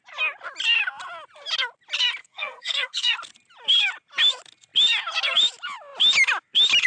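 Grey francolins (teetar) calling: a quick run of short, chirping calls, about two a second, that bend up and down in pitch, with several birds overlapping.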